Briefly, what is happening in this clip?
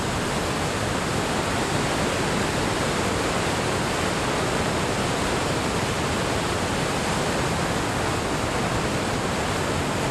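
Steady rushing roar of river rapids and falls in a rocky gorge below.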